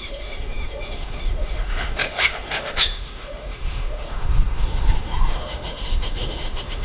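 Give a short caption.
Monk parakeets squawking and chattering.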